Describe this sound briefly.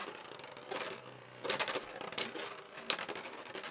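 Beyblade spinning tops whirring and clashing in a plastic stadium: sharp clacks as they strike each other and the stadium wall.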